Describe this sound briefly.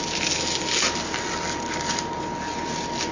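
Plastic wrapping crinkling and tearing in scattered small crackles, with a few sharper ones, as a sealed cup of cooking oil is unwrapped.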